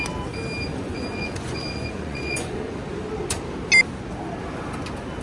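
Automated luggage locker beeping about twice a second, the alert that the selected locker door has opened; the beeping stops a little under two and a half seconds in and is followed by two sharp clicks.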